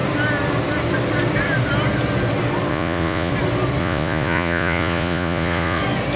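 A vehicle engine running steadily at low speed as it rolls slowly along the street, with people's voices in the background.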